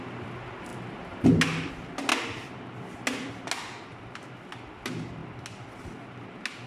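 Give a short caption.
Plastic laptop case being pressed down and handled on a desk.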